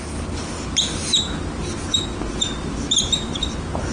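Dry-erase marker squeaking on a whiteboard as strokes are drawn. A short scrape comes about a second in, then several brief high squeaks with the following strokes.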